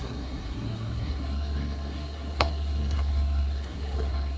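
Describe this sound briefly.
A ladle serving thick mutton nihari from the pot into a dish: scattered clinks and knocks of metal against the pot and dish, over a low steady hum.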